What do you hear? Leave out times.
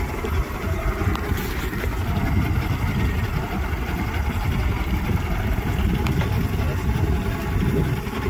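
Small boat's outboard motor idling steadily, a continuous low rumble.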